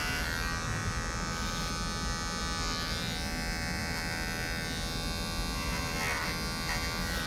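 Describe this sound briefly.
Electric hair clippers running with a steady buzz as they cut long wet hair held on a comb, used for bulk removal of length.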